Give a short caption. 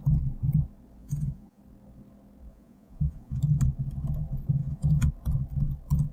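Computer keyboard being typed on.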